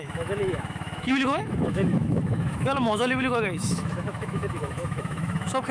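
Small motorcycle engine running steadily under way, a low rumble with a fast even pulse. A voice calls out briefly twice over it.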